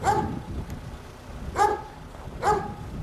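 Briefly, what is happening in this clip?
A dog barking repeatedly: about fifteen short barks at uneven intervals, often in quick pairs.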